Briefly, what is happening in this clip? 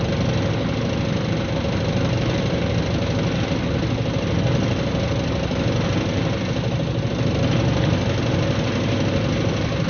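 Engine and road noise inside a small van's cabin while it drives, a steady hum.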